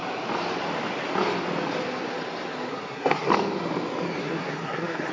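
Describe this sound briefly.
Steady motor-vehicle noise, a rumble and hiss.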